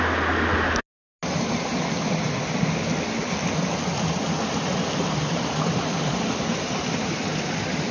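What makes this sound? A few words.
stream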